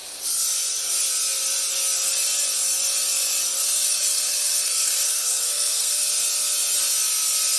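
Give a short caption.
Water-cooled diamond-blade wet saw cutting through a block of laminated glass sheets.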